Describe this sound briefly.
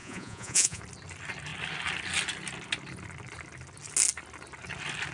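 Handfuls of banag snails dropped into simmering bamboo shoots in a large metal wok: wet splashing and shells clattering.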